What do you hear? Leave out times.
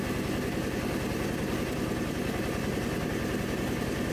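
Rice milling machine and the engine that drives it running steadily at constant speed, a loud unbroken machine drone.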